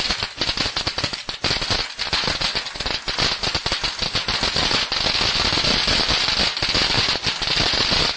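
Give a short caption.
Fisherman Fireworks FP4726 'Go Celebrate' ground firework burning, spitting sparks with a dense, unbroken crackle of many small rapid pops.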